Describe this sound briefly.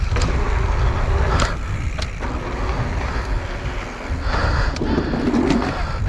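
Mountain bike riding fast over a hard-packed dirt jump line: heavy wind buffeting on the microphone over the rolling tyres, with several sharp knocks from the bike along the way.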